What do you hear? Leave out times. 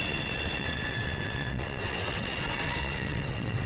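Freight train cars rolling slowly through a curve, with a steady rumble and the wheels squealing in high, thin tones at intervals.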